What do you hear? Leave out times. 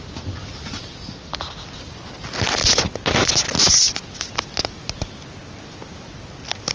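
Handling noise during an unboxing: a few scattered clicks.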